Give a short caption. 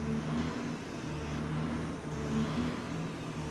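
Belt grinder running with a forged dagger guard pressed against the abrasive belt: a loud, steady grinding hiss.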